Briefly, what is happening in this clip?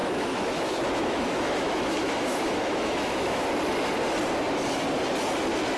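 GE CM20EMP diesel-electric locomotive approaching with a train of tank wagons.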